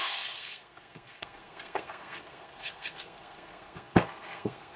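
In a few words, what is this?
cordless drill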